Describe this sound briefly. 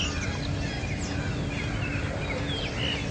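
Open-air ambience with small birds chirping in quick repeated series, over a steady background hiss and a faint constant hum.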